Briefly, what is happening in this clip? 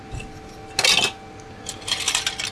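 Hard plastic model-kit parts and sprue trees clicking and rattling as they are handled. There are a few faint clicks.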